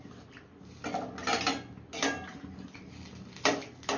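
Flat metal spatula stirring a thin, watery curry in a steel pan, scraping and knocking against the pan in about half a dozen irregular clinks.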